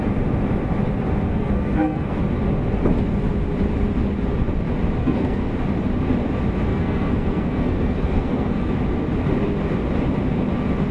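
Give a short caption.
Abukuma Express 8100 series thyristor phase-controlled AC electric train running along the line: steady rumble of wheels on rail.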